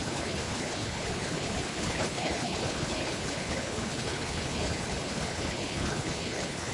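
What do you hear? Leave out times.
Steady rush of a small waterfall pouring through a stone weir into a plunge pool.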